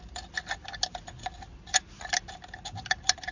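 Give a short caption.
A quick run of sharp, irregular clicks and light rattles as the engine oil dipstick with its plastic cap is pushed back into the filler neck and seated.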